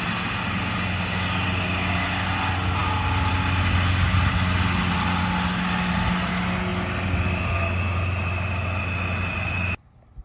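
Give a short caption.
Farm tractor pulling a mower-conditioner through a hay field.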